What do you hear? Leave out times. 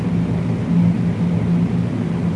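A steady low hum over faint hiss, unchanging throughout, with no distinct events.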